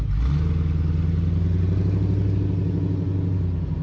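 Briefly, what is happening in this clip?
Fuel-injected Chevrolet LT1 5.7-litre V8 running through headers and side-exit exhaust.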